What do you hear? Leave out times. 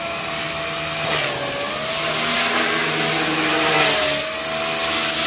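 Electric motor and rotor whine of an HK250GT radio-controlled helicopter in flight.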